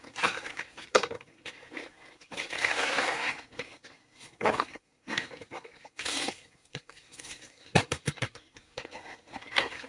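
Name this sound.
water splashing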